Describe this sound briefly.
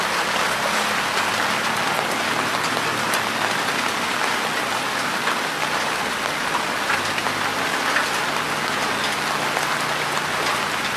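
Steady rain falling onto shallow floodwater and wet grass.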